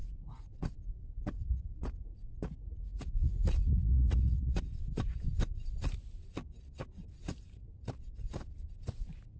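Machete blade scraping and chopping into dry, loose soil: a run of short, irregular scrapes and knocks. A louder low rumble comes in about three seconds in and lasts roughly a second and a half.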